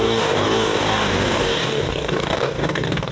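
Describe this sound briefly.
Small engine of a vintage mini snowmobile running and being revved, its pitch rising and falling several times.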